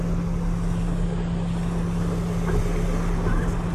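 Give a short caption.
Bow-mounted electric trolling motor running with a steady low hum, over wind and water noise.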